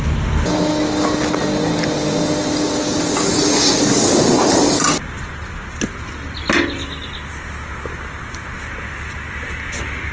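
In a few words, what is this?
linkage rod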